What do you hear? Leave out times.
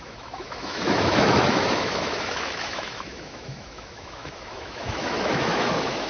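Small sea waves breaking and washing over a rocky, pebbly shore.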